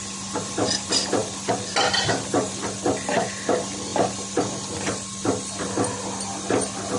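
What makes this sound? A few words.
boiling gravy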